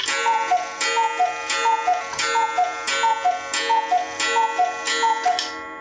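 Anton Schneider Black Forest cuckoo clock calling the hour: the cuckoo call, a high note then a lower one, about nine times, each with a strike on the gong that rings on.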